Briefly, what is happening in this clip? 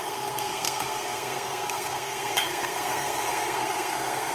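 KitchenAid stand mixer running steadily, its flat beater creaming butter and sugar in a glass bowl, a constant motor hum.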